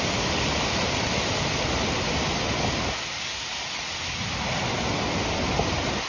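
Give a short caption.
Muddy floodwater rushing and churning in a loud, steady wash of noise.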